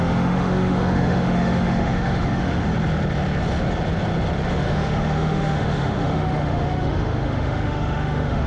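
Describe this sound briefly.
Quad bike engine running under way, revving up and easing off several times as the throttle opens and closes.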